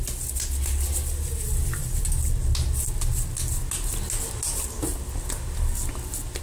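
Hands shaping raw ground beef into a burger patty: a run of irregular soft, wet slaps and clicks as the meat is pressed and patted between the palms, over a low steady hum.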